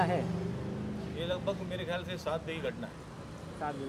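A man talking in an outdoor street interview, over a low steady hum of a vehicle engine that fades after about a second.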